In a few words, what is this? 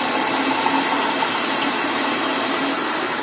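faucet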